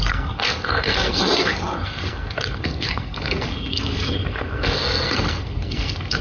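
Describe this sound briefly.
Close-miked chewing and wet mouth clicks and smacks of someone eating rice with dal and fish curry, along with fingers squishing and mixing rice on a steel plate.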